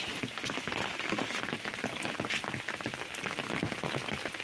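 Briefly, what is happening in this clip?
Heavy rain falling steadily.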